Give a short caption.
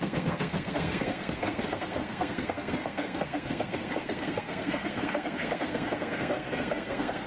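LMS Ivatt Class 2 2-6-2T steam locomotive working a goods train: a rapid, steady beat of exhaust that grows louder as it approaches.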